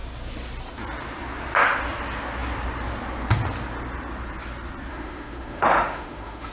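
Chef's knife slicing down through a block of Spam and striking a wooden cutting board twice, each a sharp knock with a short fading tail, with a lighter tap in between.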